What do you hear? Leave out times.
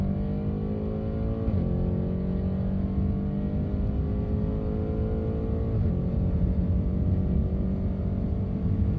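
Audi RS6's twin-turbo V8 heard from inside the cabin.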